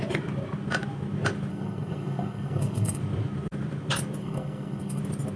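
A few faint, irregular clicks and taps as a small lid is pressed down through thinly rolled dough onto a steel plate, cutting out puri rounds one after another.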